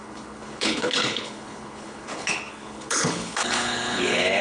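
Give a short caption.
Espresso being made on a home espresso machine.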